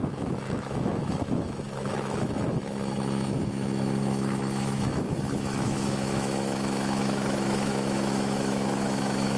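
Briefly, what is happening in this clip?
Kazan Ansat helicopter landing, its twin turboshaft engines and rotor running with a steady low rotor beat and a high turbine whine.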